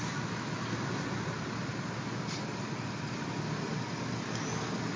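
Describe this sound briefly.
Steady rumble of a line of tow trucks and road traffic.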